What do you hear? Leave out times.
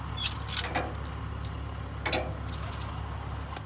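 Ratchet straps being loosened on a steel shipping container.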